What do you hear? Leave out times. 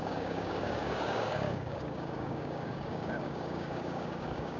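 Motorcycle engine running steadily on the move, with wind and road noise on the rider's microphone.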